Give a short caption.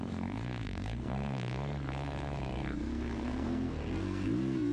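Dirt bike engine revving up and down over and over as it is ridden.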